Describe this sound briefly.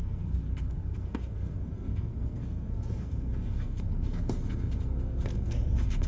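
A steady low rumble of wind buffeting the microphone, with scattered sharp knocks of a tennis racket striking the ball during a rally.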